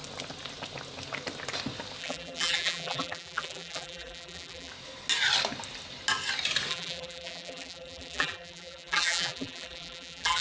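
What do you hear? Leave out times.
Metal spatula stirring and scraping eggplant pieces around a metal pan.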